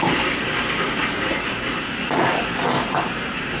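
Hand-held trigger spray bottle spritzing water onto wet watercolour paper so the paint runs: a few short hissing squirts, one at the start and a few more about two to three seconds later.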